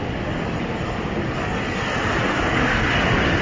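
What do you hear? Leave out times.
Heavy surf breaking on a beach, with wind.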